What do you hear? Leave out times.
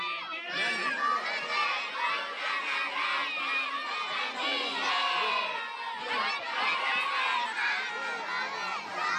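A crowd of schoolchildren shouting and chattering all at once, a dense, loud din of many young voices with no break.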